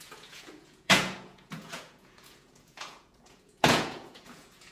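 Plastic water bottle flipped and landing on a marble countertop: two sharp thuds about three seconds apart, with lighter knocks between. After the second landing the bottle is lying on its side: it has fallen over.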